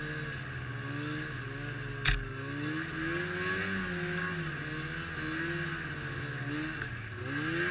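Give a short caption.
Arctic Cat snowmobile engine running under way, its pitch rising and falling again and again with the throttle, with a steady high whine alongside.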